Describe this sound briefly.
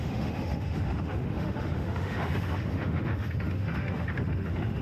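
Motorcycle riding along the road, its engine and tyres under a steady rush of wind buffeting the microphone.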